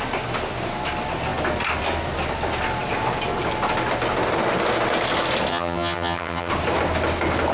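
A click about one and a half seconds in, then the Martin DC3700e-0 garage door opener running as the door travels open, the motor and drive noise growing louder about halfway through.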